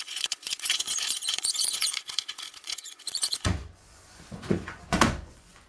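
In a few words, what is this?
cardboard box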